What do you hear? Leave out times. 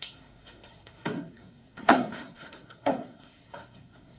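Putty knife prying hole plugs out of a patio door sash over the roller adjustment screws.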